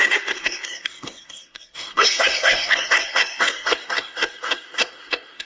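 High-pitched laughter: a rapid string of 'ha' sounds that breaks off briefly about a second in, picks up again and trails off near the end.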